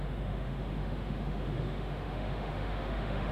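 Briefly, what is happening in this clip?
Forklift engine running steadily as the truck manoeuvres.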